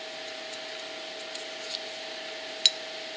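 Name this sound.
nuts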